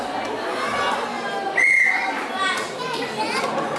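Children and audience chattering, with one short, shrill whistle blast about two seconds in.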